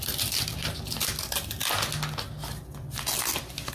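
Pokémon card pack wrappers crinkling as they are torn open and handled, in irregular crackles, the loudest about two seconds and three and a half seconds in.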